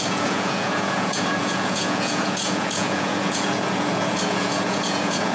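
Knife blade cutting along a large pike conger on a wooden board: a run of short crisp scrapes and ticks, in two bursts about a second apart, over a steady low hum.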